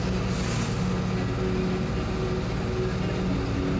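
Bus engine running steadily with road noise, heard from inside the cabin as a low, even drone. A brief rush of hiss comes about half a second in.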